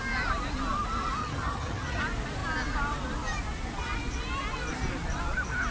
Berlin Tempelhofer Feld - kinderfest with kites
Berlin, Tempelhofer Feld, about 50 kids and their parents gathering, dozens of kites in the air
(SD702, DPA4060)